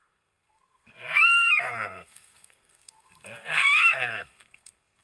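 A Timor deer crying out in distress twice while a Komodo dragon eats it alive: two loud bleats about two seconds apart, each about a second long, arching up and then sliding down in pitch.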